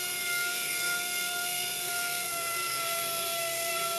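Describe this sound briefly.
Small pneumatic right-angle polisher with a foam pad buffing off dry polish residue: a high air-motor whine with hiss, its pitch sagging and wavering as the pad is pressed onto the panel.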